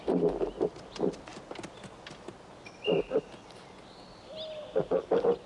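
Film soundtrack of a forest hunting scene: short low grunts in several clusters, with sharp snaps and a couple of thin bird-like whistles.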